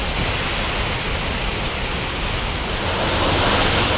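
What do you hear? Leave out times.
Waterfall.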